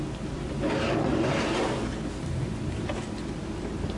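Something slid across a tabletop: a soft scraping rub about a second in that lasts about a second, then a light click near the end.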